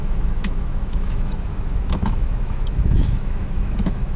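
Steady low rumble of a car heard from inside the cabin, with a few light clicks and knocks, the clearest about three seconds in.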